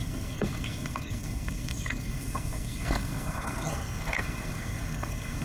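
Small canoe being paddled: a few sharp knocks against the hull, the loudest a little past halfway, over faint water swishing.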